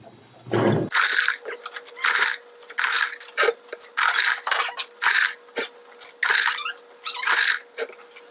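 Small white pebbles being dropped by hand into a glass jar terrarium, landing on the soil and on each other in a run of short, irregular rattling clatters, about one or two a second.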